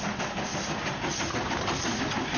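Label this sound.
diesel locomotive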